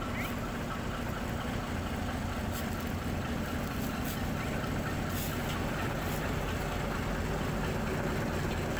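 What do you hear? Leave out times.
Small diesel shunting locomotive's engine running at low revs as it moves slowly along the track, growing gradually louder as it approaches.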